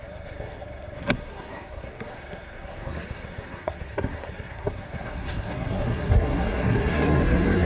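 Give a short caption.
GasGas enduro dirt-bike engine running low and uneven, with the bike rattling and scraping over the forest dirt track.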